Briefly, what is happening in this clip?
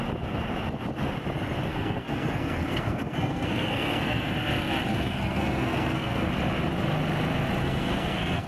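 Keeway K-Light 202 motorcycle engine running under way in traffic, its pitch rising and falling several times with throttle and gear changes.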